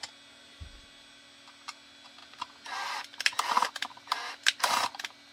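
Small metal screws and hardware clattering in a few rattling bursts as the correct size is picked out, after a few light clicks.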